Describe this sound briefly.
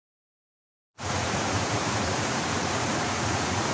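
Water pouring out of a large culvert pipe into a small stream: a steady rushing of falling water.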